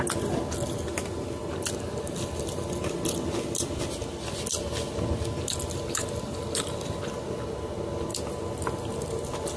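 A person chewing a mouthful of rice and beef, close up, with irregular sharp wet mouth clicks; two louder clicks come about three and a half and four and a half seconds in.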